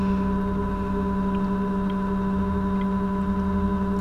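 A steady, even hum made of several sustained tones, with a few faint ticks.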